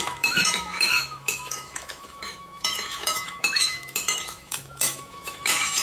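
Metal spoons clinking and scraping on ceramic plates and bowls as several people eat, in many irregular sharp clinks.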